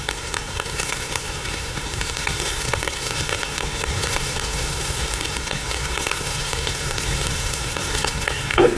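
Crackling static: a steady hiss with scattered sharp clicks and a faint steady hum. A sliding tone begins just before the end.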